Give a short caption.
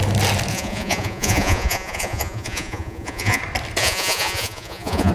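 A run of irregular crackles, clicks and knocks from handling objects.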